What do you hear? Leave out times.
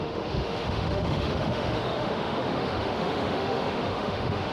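Ocean surf washing on a beach, mixed with wind buffeting the microphone.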